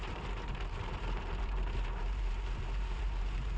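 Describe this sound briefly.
Heavy rain hitting a car's roof and windscreen, heard from inside the cabin, over the low rumble of the moving car's engine and tyres on the wet road.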